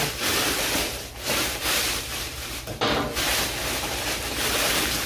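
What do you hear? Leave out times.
Rustling and crinkling of gift packaging being unwrapped by hand, in uneven handling strokes.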